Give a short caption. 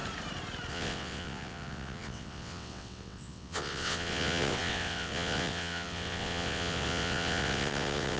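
Ural sidecar motorcycle's boxer-twin engine running under way on a rough trail, its revs rising and falling with the throttle.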